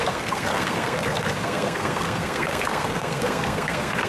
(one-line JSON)
{"title": "Chem. des Teppes, Aix-les-Bains, France - Le Sierroz", "date": "2022-07-30 10:50:00", "description": "ZoomH4npro posé sur une pierre au milieu du Sierroz à son plus bas niveau suite à la sécheresse.", "latitude": "45.70", "longitude": "5.89", "altitude": "239", "timezone": "Europe/Paris"}